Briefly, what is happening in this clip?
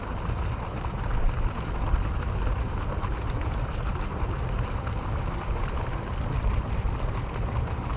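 Steady outdoor noise: a fluctuating low rumble like wind on the microphone over an even hiss like running water.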